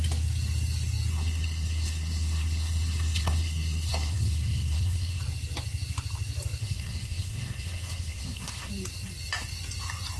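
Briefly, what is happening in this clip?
Pork sizzling on a mookata grill pan, with scattered sharp clinks of a spoon on a bowl and metal tongs on the pan.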